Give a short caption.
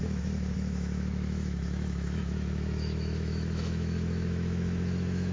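Triumph motorcycle with sidecar running steadily.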